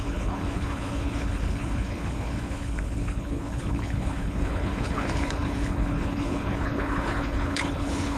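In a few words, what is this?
wind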